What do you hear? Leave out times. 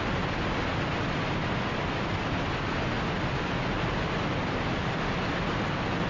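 Steady loud rush of a boat running at speed: wind over the microphone and churning wake water blended into one even noise with a low rumble beneath.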